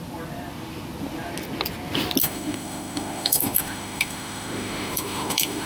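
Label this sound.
handling clicks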